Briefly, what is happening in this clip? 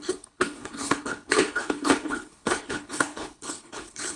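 Scissors cutting through the wall of a plastic fabric-softener bottle: a continuous run of short crunching snips with brief pauses.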